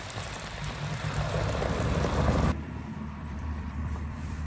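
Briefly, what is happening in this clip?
Aluminium pot lid lifted off a lamb stew cooking over charcoal.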